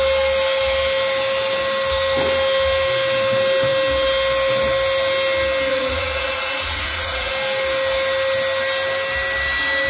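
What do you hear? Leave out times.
CNC router's trim-router spindle running at high speed, about 30,000 rpm, as it carves a 3D relief into a small block of wood: a steady high whine over a rough cutting noise.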